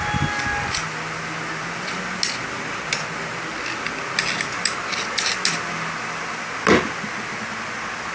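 Light metallic clicks and scrapes of a screwdriver tip against an electric drill's armature as grease is worked onto it, then a single louder knock about seven seconds in.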